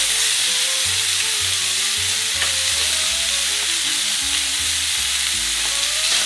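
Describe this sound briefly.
Raw chicken thighs sizzling steadily in a very hot paella pan, searing to brown, as more pieces are laid in with a few short knocks.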